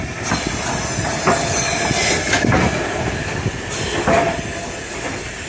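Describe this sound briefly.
BR Standard Class 5 steam locomotive 73082 rolling slowly past at close range, with irregular clanks and knocks from its wheels and motion over the rails.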